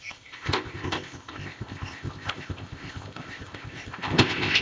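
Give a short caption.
Jawa 250's two-stroke single-cylinder engine being kick-started.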